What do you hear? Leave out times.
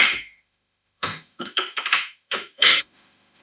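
Small metal clicks and taps of a spanner turning and being repositioned on a nut, in irregular clusters of a few clicks each, as the nut is tightened on a bolt to crush and set a rivet nut.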